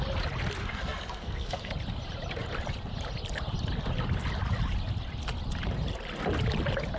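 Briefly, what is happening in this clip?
Water trickling and splashing around a canoe as it is paddled across a calm lake, with scattered small splashes and a steady low rumble underneath.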